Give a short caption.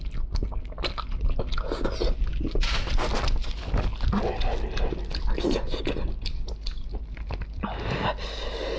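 Close-up mouth sounds of a person eating soft, fatty fish with chopped chili: biting and wet chewing with a steady run of sharp smacking clicks.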